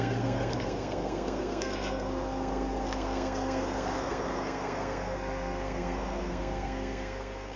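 Steady wash of surf and tidepool water against rocks, overlaid with sustained low drone tones that change pitch a few times, the lowest dropping out about a second in.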